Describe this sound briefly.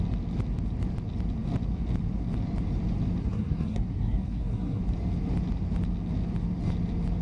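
Airbus A320 cabin noise during the descent: a steady, loud low rush of airflow and engine noise.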